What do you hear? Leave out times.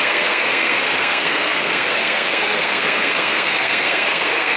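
Heavy rain and strong storm wind making a steady rushing noise.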